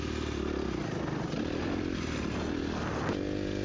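Motocross dirt bike engine under way on a dirt track, its revs rising and falling. A little over three seconds in there is a short click, and the engine then holds one steady note.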